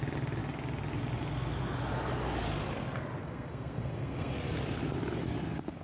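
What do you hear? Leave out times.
Street traffic: motorcycle and tricycle engines running and passing close by, with scattered sharp clicks and rattles.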